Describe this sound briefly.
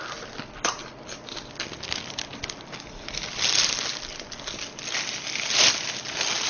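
Close-miked crunching and chewing of sauced fried chicken (BHC Hot Soy Barbecue).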